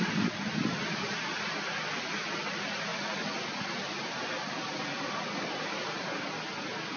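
Steady, even outdoor background hiss with no clear tone or rhythm, broken by two brief low bumps about half a second and half a second in.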